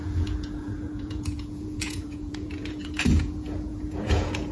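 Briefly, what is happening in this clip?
Small irregular metal clicks and taps as a small screwdriver works the brass screws on a brass lamp frame's plate and the frame is handled, with a faint steady hum underneath.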